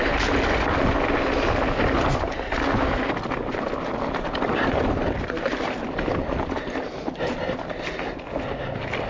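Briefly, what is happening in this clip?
Mountain bike rolling fast downhill over loose rock and stones: tyre crunch and the rattle and knock of the bike over rocks, with rushing air noise on the camera microphone.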